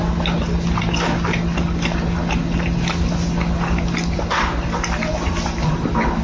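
Close-miked chewing of a slice of boiled pork (suyuk): irregular wet mouth clicks and smacks, with one louder smack about four and a half seconds in.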